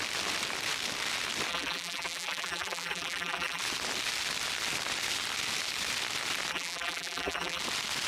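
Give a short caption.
Rain falling on the fabric of a Eurohike Kent tent, heard from inside: a dense, steady hiss of many small drop hits that keeps up without a break.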